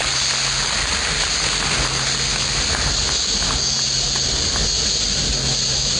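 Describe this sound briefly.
Steady hiss with a low hum and scattered faint clicks: the background noise of the hall and the recording.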